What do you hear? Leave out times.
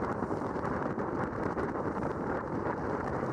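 Steady rush of wind buffeting the microphone and water churning past the hull of a small boat under way at speed.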